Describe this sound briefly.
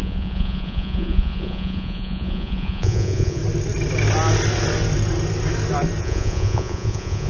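Steady low traffic and road rumble picked up by a camera on a moving bicycle, with faint voices in the background.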